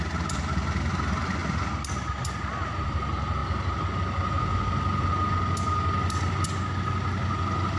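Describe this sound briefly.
Diesel-electric locomotive pulling a passenger train away from a standstill: a steady low engine rumble that grows slightly louder, with a steady high whine over it and a few scattered sharp clicks.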